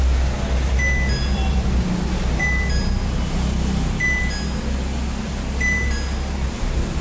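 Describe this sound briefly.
Buzzer on an IFB top-load washing machine's control board beeping.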